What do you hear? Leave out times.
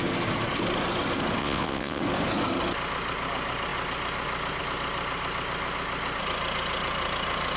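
Ford 6810 tractor's diesel engine running steadily as it carries a tank on its front loader, its pitch shifting a couple of times.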